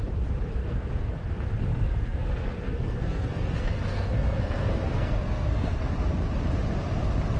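Wind buffeting a skier's body-mounted camera microphone during a fast downhill run on groomed snow, with the skis hissing over the snow beneath. A faint whine slowly rises in pitch underneath.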